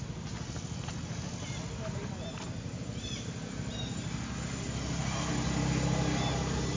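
A motor vehicle's engine hum that grows louder about five seconds in, with a few short high squeaks in the first half.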